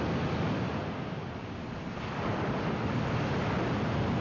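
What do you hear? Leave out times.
Big ocean surf breaking: a continuous heavy rush of crashing waves.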